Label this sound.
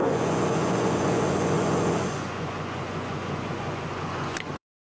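machine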